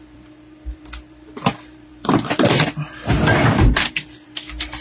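Paper and craft tools handled on a table: a few sharp clicks, then rustling and clattering, loudest a little past halfway, with light ticks near the end. A faint steady hum runs underneath.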